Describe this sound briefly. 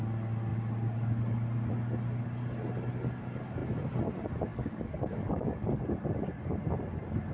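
Car driving, heard from inside the cabin.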